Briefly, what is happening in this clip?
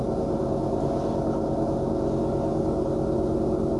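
Steady hum of refrigerated vending and milk-dispensing machines.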